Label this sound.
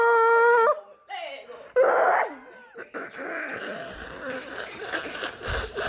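voice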